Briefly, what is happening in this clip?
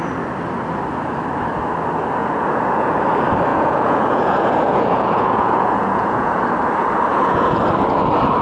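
Road traffic passing by.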